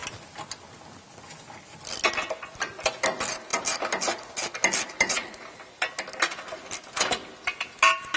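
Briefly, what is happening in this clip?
Hand socket ratchet clicking in quick, uneven runs as a crossmember bolt is backed out with an 18 mm socket.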